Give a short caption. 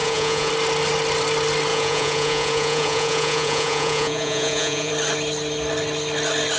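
Mini lathe running with a steady motor whine while a tool cuts the spinning brass workpiece.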